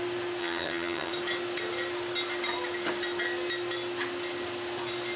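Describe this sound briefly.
Mechanical bull running: a steady motor hum under a rapid scatter of short knocks and clicks as the machine bucks and turns.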